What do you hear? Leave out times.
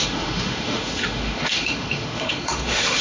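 Wooden chopsticks clicking against a ceramic bowl a few times.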